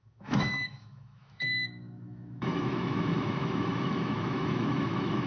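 PowerXL air fryer being shut and started: a loud clunk about half a second in as the basket goes home, two short beeps from its control panel, then about two and a half seconds in its fan starts and runs steadily.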